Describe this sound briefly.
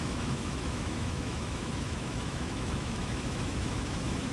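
Combine harvester running steadily as its corn head takes in rows of dry corn stalks, an even, unbroken machine noise with a faint steady whine.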